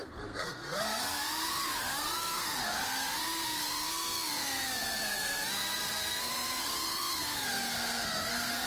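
GEPRC Cinelog35 cinewhoop's brushless motors and props whining, the pitch rising and falling with the throttle. Shortly after the start the throttle is chopped: the whine drops steeply in pitch and level, then climbs back up within about a second.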